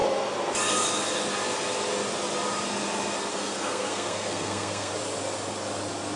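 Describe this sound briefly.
A machine running steadily: a continuous drone with a low hum under a hiss.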